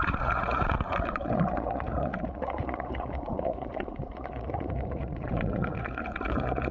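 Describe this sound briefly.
Underwater sound picked up by a GoPro in its housing: continuous muffled water noise and gurgling, with a steady hum and uneven low rumbles.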